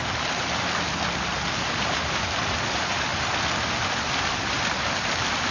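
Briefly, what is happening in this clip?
Small fountain jets splashing steadily into a shallow pool.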